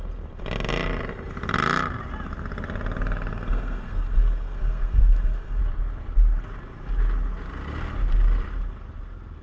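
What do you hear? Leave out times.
Racing ride-on lawn mower engine heard from onboard, revving and easing off with its pitch sliding down.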